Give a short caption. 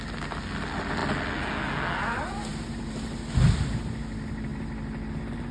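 A two-stroke chainsaw revving up and down repeatedly while cutting a tall poplar, dropping to a steady idle between cuts.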